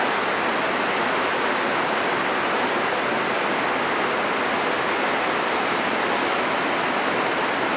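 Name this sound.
river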